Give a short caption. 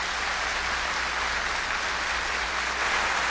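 Audience applauding.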